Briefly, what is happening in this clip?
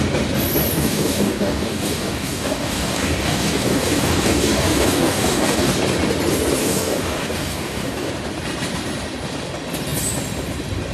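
Freight train cars rolling past.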